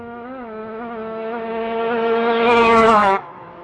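A Yamaha RX two-stroke drag motorcycle at full throttle, its high, steady engine note growing louder as it closes in, then cutting off suddenly about three and a half seconds in.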